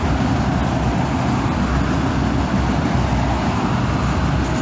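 Auto rack freight cars rolling past on the rails, a steady low noise of steel wheels on track.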